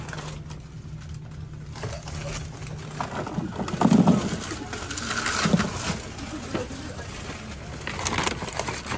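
A paper candy bag rustling as loose candy is tipped into it from a metal scoop, with two dull thumps, about three and a half and five and a half seconds in.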